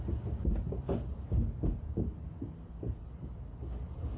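A cluster of irregular dull thumps and knocks, about six in the first three seconds and the loudest about one and a half seconds in, over a steady low hum.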